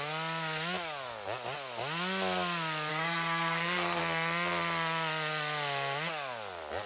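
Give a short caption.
Stock small two-stroke top-handle chainsaw, a Chinese clone of the Zenoah 2500, cutting through pine logs. The engine is held high in the cut, its pitch wavering under load, with repeated sharp drops and climbs in pitch as the throttle is let off and opened again.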